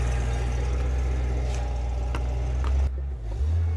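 Large propane-powered forklift's engine running steadily as the truck drives along, with a few sharp clicks and knocks. About three seconds in the sound cuts off abruptly and gives way to a quieter, uneven low rumble.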